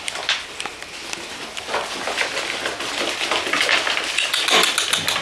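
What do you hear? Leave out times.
Malamute puppies' claws and paws clattering on a hard wooden floor as they race around.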